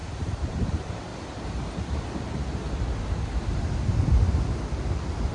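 Steady rushing noise of a waterfall, with uneven low gusts of wind buffeting the microphone, strongest about three and a half seconds in.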